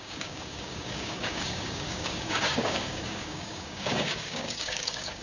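Water splashing and dripping as a wet sponge is dipped into a plastic tub of water and squeezed out, in two short bursts, the louder one about four seconds in, among light wet rubbing and small clicks.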